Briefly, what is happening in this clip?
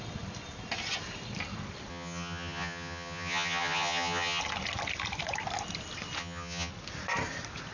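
Water dripping and trickling off blanched spinach as it is lifted out of a steel bowl of cold water with a ladle, with a few light clicks.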